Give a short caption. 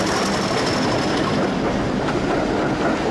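Diesel locomotive hauling coaches, its engine running steadily under power as it approaches.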